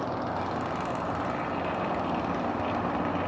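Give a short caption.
A commercial jet airliner landing: a steady, loud wash of engine and background noise.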